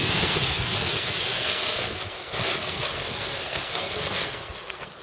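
Wind buffeting the microphone of a paraglider pilot's camera as the pilot launches from the hill: a loud, steady rush with a low rumble that drops away about four and a half seconds in.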